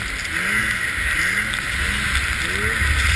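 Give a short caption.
Arctic Cat M8 snowmobile's two-stroke engine running in deep powder, its pitch rising and falling over and over as the throttle is worked, with steady wind and track noise.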